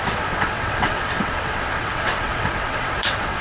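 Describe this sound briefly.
Tweezers clicking and tapping against resin diamond-painting drills on the canvas while picking at a broken drill.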